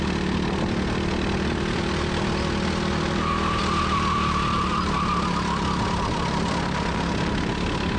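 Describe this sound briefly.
BizKart rental kart's engine running under load, heard from on board.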